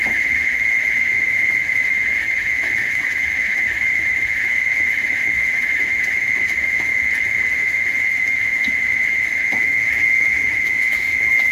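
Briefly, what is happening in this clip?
A steady high-pitched drone throughout.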